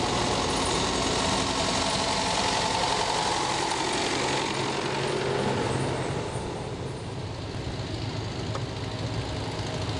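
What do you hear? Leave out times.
Vintage farm tractor engines running as the tractors drive past one after another.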